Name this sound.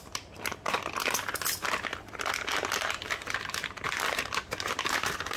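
paper and plastic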